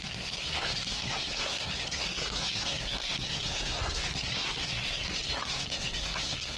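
De-icing granules scattered from a shaker jug onto an icy concrete sidewalk, landing in a dense, steady crackling patter; the walk is being treated to keep it from icing over.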